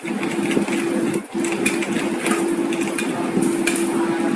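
Metal spatulas tapping and scraping on a teppanyaki griddle while the chef handles an egg, over a steady low hum that drops out briefly twice.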